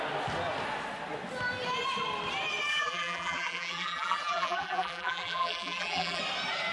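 Children shouting and calling out over one another during a youth soccer game, echoing in a gym, with long high calls from about one and a half seconds in. A ball thuds on the wooden floor now and then.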